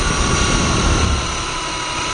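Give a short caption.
Electric motors and rotors of a Syma S022 Chinook R/C helicopter, heard from a recorder mounted on the helicopter.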